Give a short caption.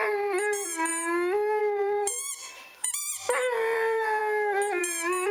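A dog howling and moaning in long, wavering, drawn-out calls, five or six in a row with short breaks between them: a dog's 'talking'.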